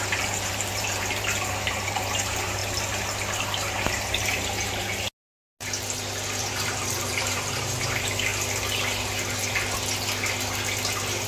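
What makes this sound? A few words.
water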